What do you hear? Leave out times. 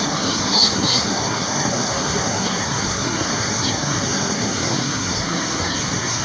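Outdoor natural ambience.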